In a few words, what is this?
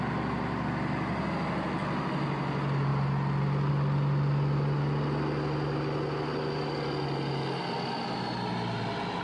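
truck engine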